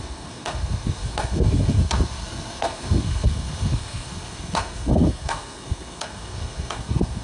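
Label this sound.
click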